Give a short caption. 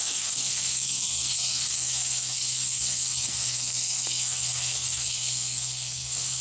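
Oil sizzling as starfruit slices fry in an iron kadai.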